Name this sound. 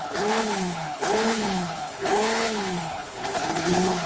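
motorcycle engine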